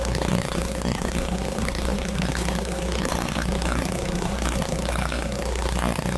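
Steady electrical hum and hiss of a blank stretch of recording, with no programme sound.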